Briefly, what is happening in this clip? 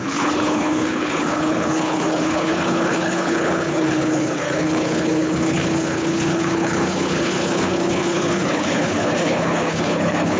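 Lifted mud trucks' engines revving hard, rising and falling in pitch, as their giant tires churn through deep muddy water.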